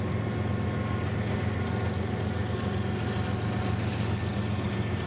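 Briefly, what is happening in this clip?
Freight train passing: a group of Union Pacific diesel locomotives placed mid-train runs by with a steady engine drone.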